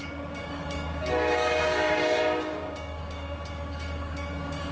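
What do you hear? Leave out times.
A grade-crossing bell dings steadily while a diesel freight train's rumble grows louder as it approaches.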